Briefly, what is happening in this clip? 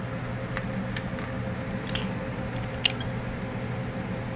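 Steady low hum of room tone with a few small, sharp clicks scattered through it.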